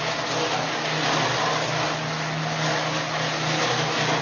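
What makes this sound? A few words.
bowl cutter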